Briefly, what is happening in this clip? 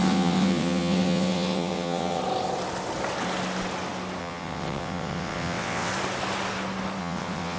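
A 1989 Century 210 speedboat's engine running at speed with a steady drone.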